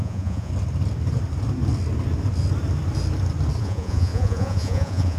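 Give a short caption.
In-car camera audio from a sprint car: a loud, steady low rumble of the engine with wind on the microphone.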